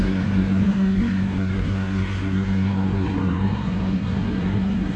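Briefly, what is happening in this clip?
A steady machine hum at a constant low pitch, with no change in speed.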